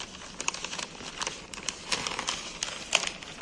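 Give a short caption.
Newspaper being folded and rolled tightly by hand, rustling and crinkling with irregular sharp crackles.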